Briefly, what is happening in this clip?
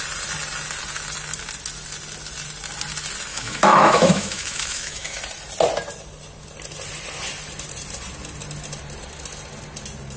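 A live charcoal ember sizzling and hissing in a small bowl set over marinating chicken, the smoking (dhungar) step that gives a smoky flavour. There are several sharper bursts of sizzling and knocks of the bowl.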